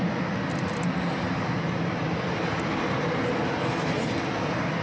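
Airbus A319 jet engines running as the airliner moves along the runway: a steady, even rush of noise with a low hum underneath.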